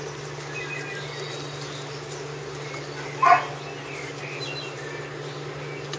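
A puppy gives one short, sharp yelp about three seconds in, over a steady buzzing hum.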